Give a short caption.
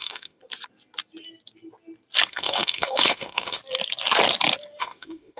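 A Prizm basketball retail pack's foil wrapper crinkling as it is handled.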